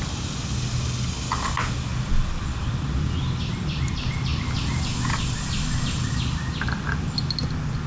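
Steady low background hum, with a few light metallic clicks from drum brake shoes and their return springs being handled and fitted by hand onto a moped's rear brake backing plate. In the middle comes a faint run of short, high ticks, about three a second.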